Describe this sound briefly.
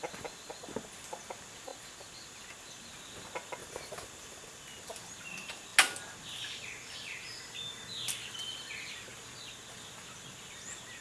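Free-range chickens, hens and roosters, clucking softly and intermittently, with scattered short calls. A few sharp knocks stand out.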